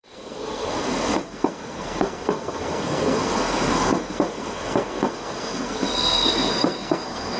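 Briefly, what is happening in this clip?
Irish Rail 22000 Class diesel multiple unit running past close below, a steady rush of wheels on rail punctuated by many sharp clicks as the wheels cross rail joints.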